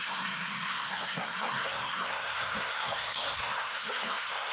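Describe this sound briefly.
Water gushing steadily and splashing into a crowded fish pond, a continuous even rush.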